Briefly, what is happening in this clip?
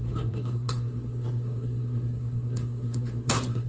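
Plastic clicks and snaps of refillable ink cartridges being lifted out of and pushed back into the carriage of an Epson WorkForce WF-7720 printer, reseating a magenta cartridge the printer cannot recognize. Scattered clicks.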